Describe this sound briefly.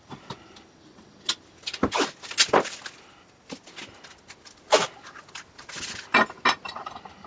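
Blue painter's tape being pulled off the roll and pressed onto cast-iron vise parts, with scattered clinks and knocks as the metal parts are handled on a bench.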